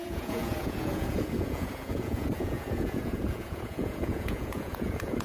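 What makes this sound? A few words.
wood router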